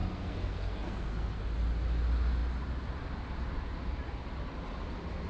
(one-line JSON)
{"title": "Sec., Xinyi Rd., Da’an Dist., Taipei City - Walking on the road", "date": "2015-07-23 13:14:00", "description": "walking in the Street, Traffic noise, Sound of thunder", "latitude": "25.03", "longitude": "121.56", "altitude": "24", "timezone": "Asia/Taipei"}